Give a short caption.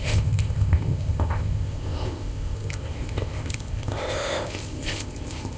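Close-miked eating sounds: wet chewing of rice and mutton curry, with fingers squishing and mixing rice in gravy on a steel plate, and many short smacks and clicks.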